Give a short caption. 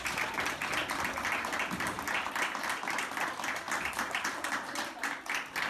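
A roomful of people clapping.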